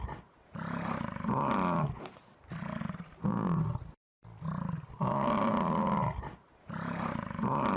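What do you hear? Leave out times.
A big cat roaring.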